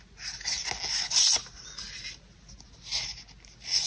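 Sheets of paper planner stickers being leafed through and slid over one another by hand: a few short rustles and swishes, the loudest about one and a half seconds in and another near the end.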